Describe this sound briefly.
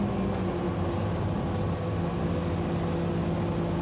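Cabin sound of a 2006 Orion VII hybrid-electric city bus under way at low speed: a steady drive hum with several steady tones.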